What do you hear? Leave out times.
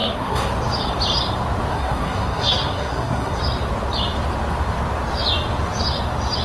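Small songbirds chirping faintly.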